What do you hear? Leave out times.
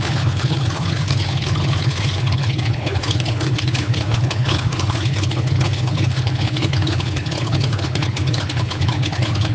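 Austin gasser hot rod's engine idling loudly and steadily, an even, rapid exhaust beat with no revving, as the car creeps forward at walking pace.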